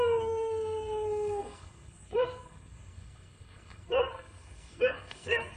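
An animal calling: one long, steady call sinking slightly in pitch, then four short calls spaced out over the next few seconds.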